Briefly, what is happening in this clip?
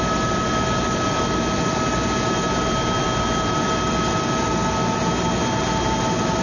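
Helicopter in steady flight heard from inside the cabin: a constant low rumble with several unchanging whining tones above it.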